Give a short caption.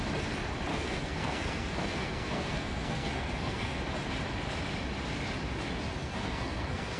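Freight cars of a slow-moving manifest train rolling past: a steady rumble with the clickety-clack of wheels over the rail.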